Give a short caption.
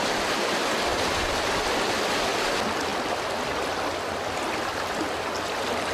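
Fast, shallow river rushing over rocks in a steady hiss of running water. The level drops, rises and drops again a few times.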